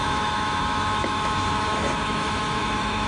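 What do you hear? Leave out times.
Steady electrical hum made of several held tones, from the portable induction heater's power unit.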